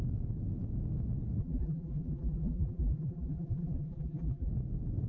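Steady, loud low roar of an Airbus A330-300's jet engines at climb power, heard from inside the passenger cabin.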